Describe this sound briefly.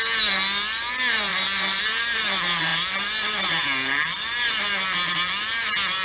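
A Dremel rotary tool spins up with a rising whine.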